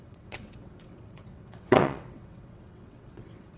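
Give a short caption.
Hands handling and twisting wires together by hand: a few light clicks and taps.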